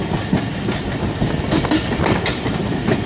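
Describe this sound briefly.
Jaffar Express passenger train running along the track, heard from an open coach doorway: a steady rumble with wheels clacking over rail joints.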